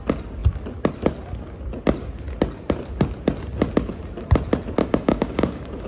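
Aerial fireworks shells bursting in an irregular run of sharp bangs, coming fastest about two-thirds of the way through and thinning out near the end.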